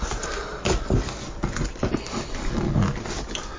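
Cardboard delivery box being opened by hand: flaps and packing crinkling and rustling, with two sharp knocks about half a second in.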